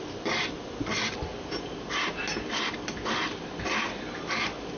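Kitchen knife scoring raw abalone on a wooden cutting board: a steady run of short slicing strokes, a little under two a second, the blade rasping through the flesh onto the board.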